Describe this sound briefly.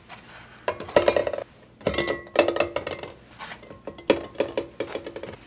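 Kitchen knife slicing garlic cloves on a wooden cutting board.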